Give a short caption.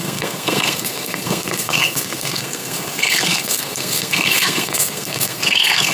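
Ginger-and-white long-haired cat purring softly while it rubs its head against a stroking hand, with irregular rustles and small clicks of fur against skin.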